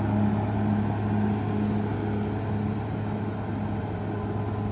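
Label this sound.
bulldozer engine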